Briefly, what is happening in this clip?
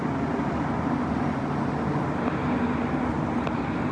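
Rubber-tyred Montreal metro train running through a tunnel, heard from inside the car: a steady rumble with a low hum.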